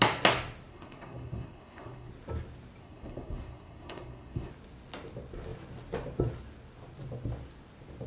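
Hand kneading shaggy, crumbly egg-and-flour dough in a ceramic bowl, pressing it into a ball: irregular dull thumps and soft knocks of dough and knuckles against the bowl, with two sharp knocks in quick succession near the start.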